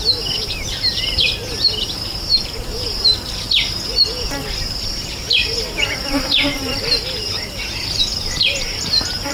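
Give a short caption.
Insect chorus: a steady high-pitched chirring.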